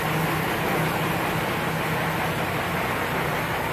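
Slipway winch running steadily under load: a Fuso six-cylinder diesel engine driving the steel-wire-rope drum through a reduction gearbox, with a constant low hum under the machinery noise, as the drum winds in cable to haul a boat up the dock.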